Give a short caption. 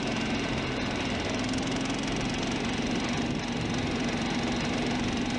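SnowDog tracked snow machine's small gasoline engine running at a steady speed while it tows the sled along. The engine note holds one pitch throughout.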